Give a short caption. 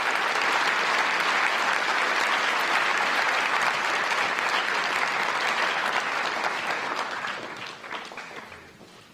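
Audience applauding.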